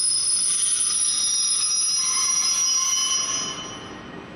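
A train's wheels squealing on the rails, several high steady tones over rumbling noise, which fade away about three and a half seconds in.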